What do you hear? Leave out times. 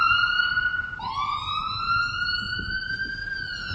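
Recorded howling played back through a small speaker.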